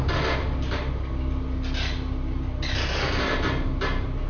cologne, neusserstr, backyard building, elevator
soundmap nrw: social ambiences/ listen to the people - in & outdoor nearfield recordings